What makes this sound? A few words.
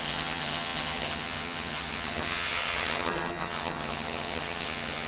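scrub brush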